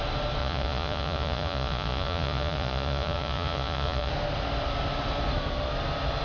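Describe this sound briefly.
Syma X8HG quadcopter's motors and propellers heard from its onboard camera: a steady whine of several tones that waver slightly in pitch as the drone holds and turns, over a low rumble of rushing air.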